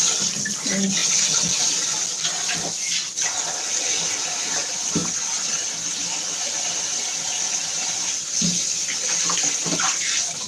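Kitchen tap running into a stainless steel sink while split dried parrotfish are rubbed and rinsed by hand in a pan under the stream. There are a few light knocks about halfway through and near the end.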